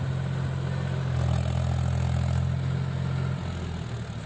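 Mahindra 265 DI tractor's three-cylinder diesel engine running steadily and hard under load, easing slightly near the end: the tractor is straining to pull a heavily loaded trolley and is bogged down in wet soil, its underside resting on the ground.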